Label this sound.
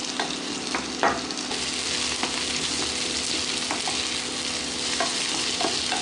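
frying food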